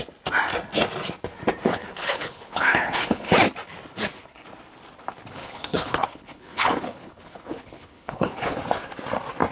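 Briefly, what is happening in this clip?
Handling noise from a backpack pouch being fitted to the pack's webbing: fabric rustling and a webbing strap being pulled through loops, with irregular scrapes and light knocks.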